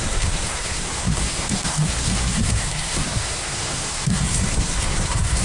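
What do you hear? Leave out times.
Typing on a computer keyboard in irregular bursts of keystrokes.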